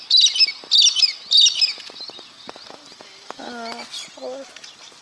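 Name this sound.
bird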